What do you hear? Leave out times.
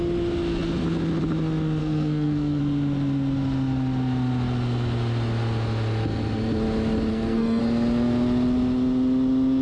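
Triumph Speed Triple R 1050's inline three-cylinder engine under way at road speed. Its note rises and falls several times as the throttle is opened and eased, over a steady rush of wind.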